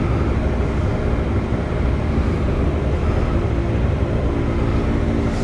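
A motorcycle engine idling steadily, with a low rumble and an even, unchanging note.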